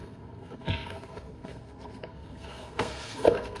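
A cardboard box being opened by hand: a knock about a second in, then cardboard rubbing and sliding as the lid comes off the foam insert near the end.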